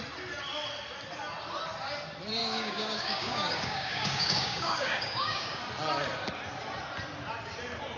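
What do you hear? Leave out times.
Youth basketball game in a large gym: a ball dribbling on a hardwood court amid players' and spectators' shouts, echoing in the hall.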